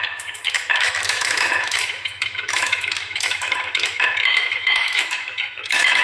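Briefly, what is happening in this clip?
Marbles rolling along a wooden marble-run track with a wavy carved groove, knocking against the wood and each other.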